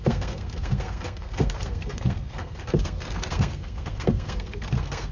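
Car windscreen wipers sweeping back and forth, with a thump at each end of the stroke about every two-thirds of a second, over the steady patter of heavy rain on the car's glass and roof.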